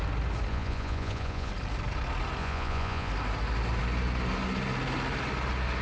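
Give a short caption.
Engine sound of a radio-controlled model dump truck, a steady low diesel-truck running note.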